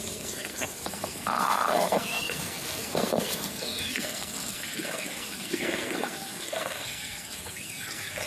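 A big cat gives a short growl about one and a half seconds in and another brief one about a second and a half later. Scattered bird chirps sound over quiet bush ambience.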